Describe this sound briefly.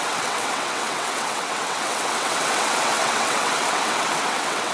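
Rain falling steadily.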